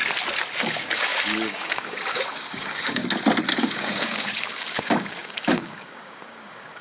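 Water splashing and sloshing as a steelhead is scooped into a landing net, with a few sharp knocks in the middle; it goes much quieter a little after five seconds in.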